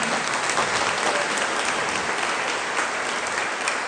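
Congregation applauding: many people clapping steadily.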